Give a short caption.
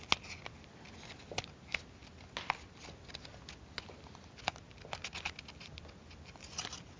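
Plywood model-kit parts handled and pressed into place: scattered light clicks and taps with brief scrapes of wood on wood, and a few sharper clicks.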